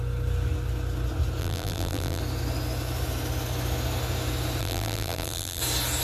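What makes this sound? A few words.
power tool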